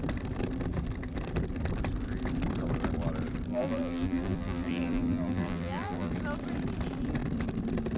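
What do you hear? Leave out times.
Wind rushing over the microphone of a parasail camera.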